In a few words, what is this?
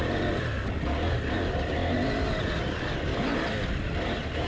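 motorbike engine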